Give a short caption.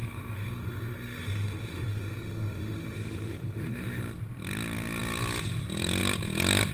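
Quad (ATV) engine running steadily.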